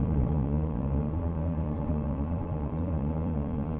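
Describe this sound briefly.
Solaris Urbino 18 III articulated bus's 265 kW DAF diesel engine running with a steady, even note.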